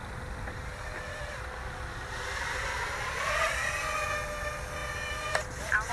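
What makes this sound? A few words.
quadcopter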